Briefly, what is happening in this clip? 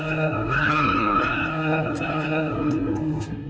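Jaguar E-Type roadster doing a burnout: the rear tyres squeal over the engine held at high revs.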